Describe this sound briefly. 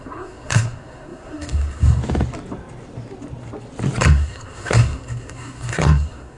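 Stack of trading cards handled in the hands, with cards slid off and knocked against the stack and table. The sound is a series of sharp clicks and taps, five louder ones spread irregularly, some with a dull thud.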